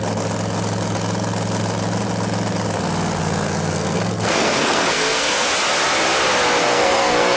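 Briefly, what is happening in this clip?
Pro Modified doorslammer drag car's V8 engine running at a steady, even note.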